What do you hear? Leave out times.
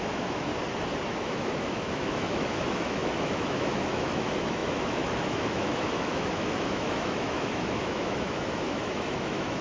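Water released through the open crest gates of the Krishnaraja Sagar dam, rushing steadily.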